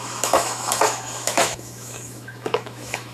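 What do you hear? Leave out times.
Cardboard shipping box being handled on a table and its packing tape slit and torn open with a knife: scattered taps, scrapes and crinkling, over a faint steady low hum.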